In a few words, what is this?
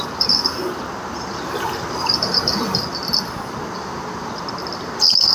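insect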